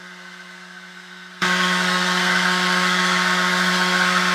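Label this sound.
orbital sander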